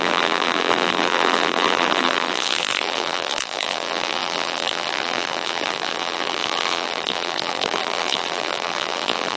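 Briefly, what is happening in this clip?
Shallow river running over a rocky bed: a steady rush of water.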